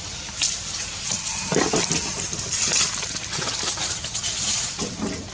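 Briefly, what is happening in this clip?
Outdoor ambience.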